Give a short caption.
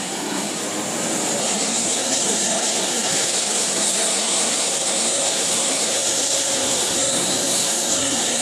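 A large radio-controlled English Electric Lightning model's jet engine running on the ground, a steady loud rush with a high whine over it.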